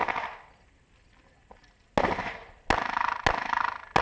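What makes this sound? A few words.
gunshot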